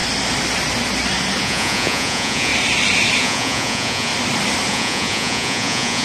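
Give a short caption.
Steady outdoor background noise, an even hiss with no distinct event standing out.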